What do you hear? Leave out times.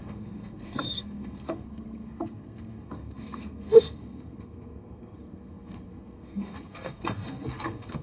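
Dogs moving about on a wooden deck.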